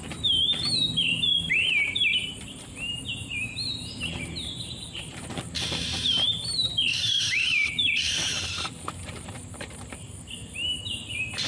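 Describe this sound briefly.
Oriental magpie-robin (kacer) singing: quick, varied whistled phrases mixed with harsher rasping notes, in four bouts separated by short pauses.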